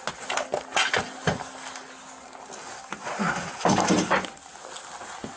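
Scattered light clicks, knocks and clatter of gear and objects handled at close range in a small bathroom during a search, with a louder cluster about three and a half seconds in.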